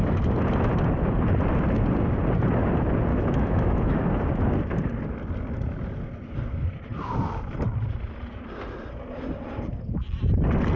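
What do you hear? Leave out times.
Hardtail mountain bike riding fast down a dirt bike-park trail: a continuous rumble of the tyres on dirt and the rattle of the unsuspended frame and chain over rough ground, mixed with wind on the microphone. The noise drops away briefly a few times.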